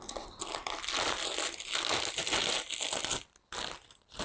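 Clear plastic plant sleeve crinkling and rustling as a potted plant is lifted out of a shipping box and handled. The crinkling is densest in the first three seconds and breaks off suddenly about three and a half seconds in, with a couple of short rustles after.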